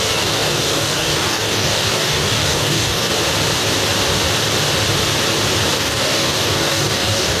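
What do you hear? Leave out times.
A steady, even hiss that does not change, with no other sound.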